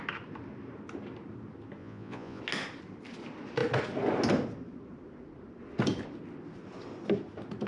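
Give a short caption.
Scattered clanks and clicks of hand tools and metal parts being handled.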